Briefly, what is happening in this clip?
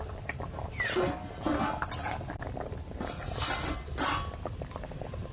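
Potatoes boiling in water in an iron wok, a continuous fine bubbling.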